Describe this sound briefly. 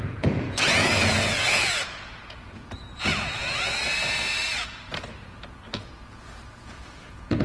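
Cordless drill/driver backing out Torx T20 door-panel screws: three short runs of its motor whining, each rising and falling in pitch.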